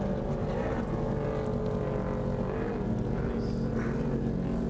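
Motorboat engines running steadily: a continuous low drone at an even pitch, from racing speed skiffs and the boat on the water.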